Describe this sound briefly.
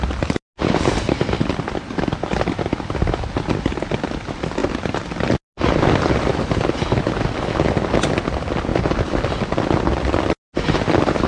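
Steady rain pattering on a tarp overhead, a dense crackle of drops.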